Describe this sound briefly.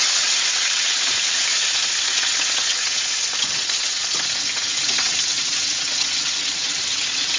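Garlic and dried chili sizzling gently in olive oil in a frying pan while being stirred with a spatula.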